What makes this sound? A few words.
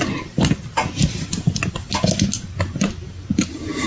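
handling noise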